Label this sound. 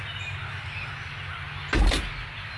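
thump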